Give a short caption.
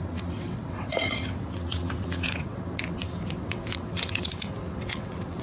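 Small metallic clicks and clinks of hand tools working the breaker-points plate during a timing adjustment.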